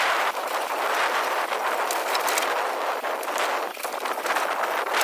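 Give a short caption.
2015 Intense Tracer T275c mountain bike riding down a dry, rocky dirt singletrack, heard from a chest-mounted action camera: a steady rush of tyre and wind noise with frequent clicks and rattles from the bike over rocks.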